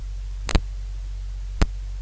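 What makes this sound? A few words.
clicks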